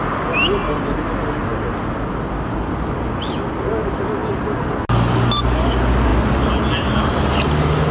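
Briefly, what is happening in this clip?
Continuous highway traffic noise of vehicles going by. A steady low engine hum comes and goes, as from a vehicle idling close by.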